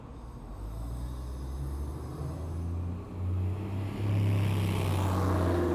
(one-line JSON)
{"title": "Downtown Halifax, Halifax, NS, Canada - Traffic light tunes", "date": "2015-10-09 12:02:00", "description": "Halifax traffic lights play tunes when they are green for pedestrians to cross. You hear them at many street corners in the center of town.", "latitude": "44.64", "longitude": "-63.58", "altitude": "41", "timezone": "America/Halifax"}